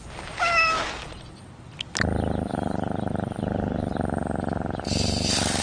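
A cat gives a short meow about half a second in, then purrs with a fast, even rumble for about three seconds. Near the end the hiss of lawn sprinklers spraying water starts.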